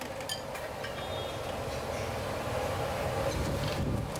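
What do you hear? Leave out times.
Steady low rumble and constant hum of a busy noodle stall's cooking station, with a scattering of short clinks and knocks as long wooden chopsticks, a strainer and ceramic bowls are worked around a big stainless pot of boiling noodle water.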